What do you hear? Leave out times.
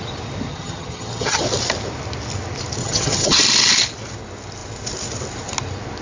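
A leopard tussling with a porcupine.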